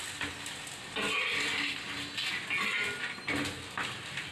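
Perforated metal spatula pressing and scraping a stuffed roti on a tawa, clinking against the griddle in several separate strokes.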